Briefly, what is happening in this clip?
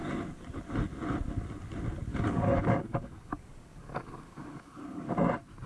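Wind buffeting a moving body-worn camera's microphone.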